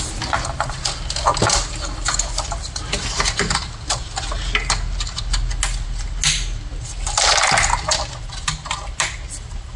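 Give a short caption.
Plastic wiring-harness connectors being pushed onto port fuel injectors by gloved hands, with the harness being handled: scattered small clicks and rustles.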